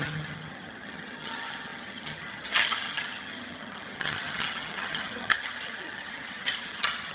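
Ice hockey play in an arena: a steady hiss of skates on the ice, broken by several sharp clacks of sticks and puck, the sharpest about five and a half seconds in.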